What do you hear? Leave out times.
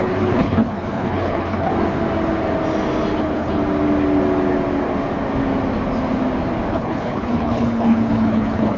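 Running noise inside a JR West 201 series electric train's motor car (MoHa 200), with no chopper sound: traction motor and gear whine over wheels on the rails. The whine falls steadily in pitch as the train slows.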